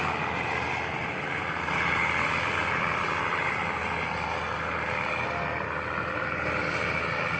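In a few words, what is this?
tugboat engine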